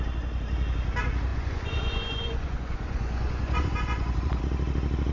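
Royal Enfield Interceptor 650's parallel-twin engine running steadily while riding, with wind noise, as vehicle horns toot several times in the surrounding traffic, the longest about one and a half seconds in.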